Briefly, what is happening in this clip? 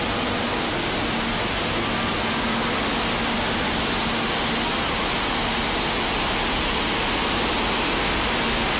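Steady rushing of air from the fans and blowers of a Tamglass ProConvection glass tempering furnace, with a faint low hum underneath.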